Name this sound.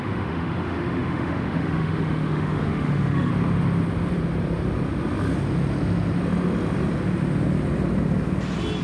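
jet airliner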